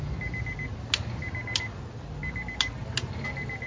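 A car's door-open warning chime beeping: a quick burst of about five high beeps, repeating once a second. Four sharp clicks come in among the beeps as the LED panel light is handled.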